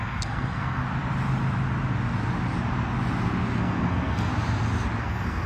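Street traffic noise: a steady rushing haze under a low vehicle engine hum that fades about four and a half seconds in, picked up by a phone's microphone.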